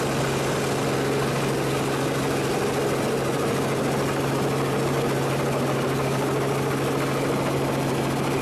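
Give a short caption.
Model camera helicopter's rotor and motor running steadily, heard from on board: a constant hum over a steady whirr, as it descends to hover low over the ground.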